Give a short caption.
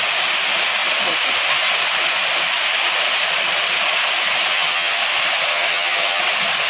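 Small waterfall pouring down a rock face into a pool: a steady rush of falling water. The falls carry little water, it not being the rainy season.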